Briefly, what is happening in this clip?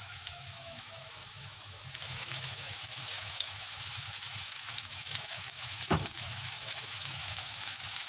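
Okra (bhindi) sizzling in melted butter on a hot sizzler plate: a steady crackling hiss full of tiny pops.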